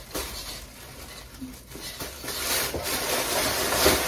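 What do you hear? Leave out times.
Plastic bags crinkling and rustling, with small knocks, as items are pressed and arranged in a cardboard box.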